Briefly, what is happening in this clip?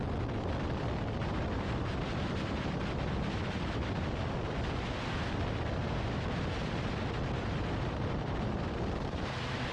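In-car sound of a 750 Formula racing car at speed: heavy wind noise over the open cockpit with the engine note underneath.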